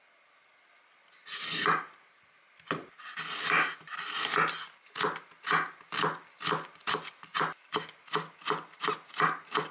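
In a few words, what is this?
knife chopping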